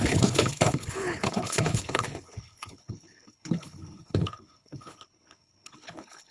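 Loud rubbing and knocking of clothing and gear against a body-worn camera for about three seconds, stopping abruptly, then a few scattered knocks.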